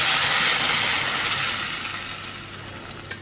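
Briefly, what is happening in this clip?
Shallots, chillies and curry leaves sizzling in hot oil in a steel kadai, with a few light clicks.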